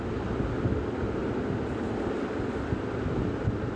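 Steady low rumbling background noise on a phone's microphone, with no clear tone or rhythm.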